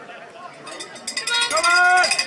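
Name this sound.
cowbell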